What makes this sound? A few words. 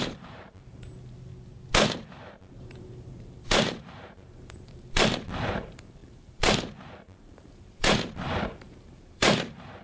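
rifle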